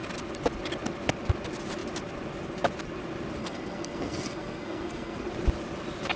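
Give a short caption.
Food sizzling in a frying pan, stirred with chopsticks that tap and scrape against the pan, over a steady hum.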